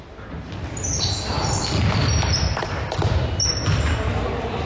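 Sneakers squeaking on a hardwood gym floor and a basketball bouncing as players run the court, with a few sharp bounces about two to three seconds in.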